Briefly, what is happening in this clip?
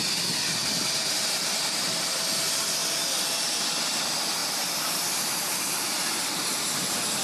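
Steady roar of idling machinery with a faint high whine gliding slowly upward, typical of a helicopter's turbine running, mixed with the engines of heavy vehicles.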